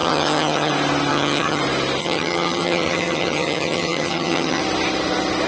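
Kubota diesel tractor engine running steadily under heavy load as it hauls a loaded trolley through deep mud.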